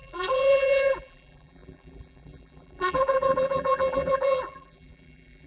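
Shofar being blown: a short blast at the start, then a held blast of about a second, each opening with a quick slide up to the same steady note. After a pause of nearly two seconds comes a rapid run of about nine short staccato notes lasting a second and a half.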